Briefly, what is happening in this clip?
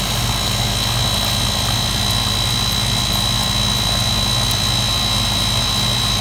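Split-system air-conditioning condensing unit running: the compressor and condenser fan make a steady low hum with a thin high tone above it.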